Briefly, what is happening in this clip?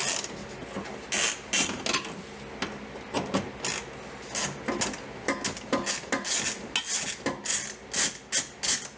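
Hand ratchet on a swivel extension being worked back and forth to undo an M10 triple-square bolt on an exhaust hanger bracket, each stroke a short rasping burst of clicks.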